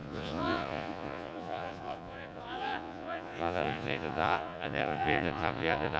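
Several men shouting at once around a rugby lineout: players' calls and spectators' shouts overlapping, over a low steady hum.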